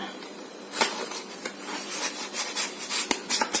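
A photo print being slid into the slot of a cardstock frame: faint paper rustling and scraping, with a sharp click of card about a second in and a few light clicks near the end.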